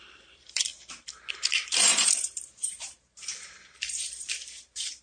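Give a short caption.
Paper envelopes being handled on a countertop: irregular rustling and sliding with a few sharp taps.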